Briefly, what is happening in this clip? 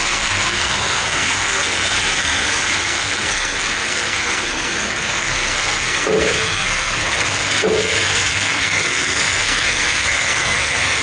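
Battery-powered toy trains running on plastic track: a steady whirr from the small motors and gears, with the wheels rattling on the track.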